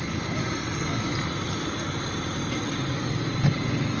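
Steady hum of street traffic, with one sharp click a little before the end.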